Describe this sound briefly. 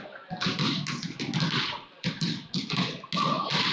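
Several basketballs bouncing on a hardwood gym floor during warm-ups.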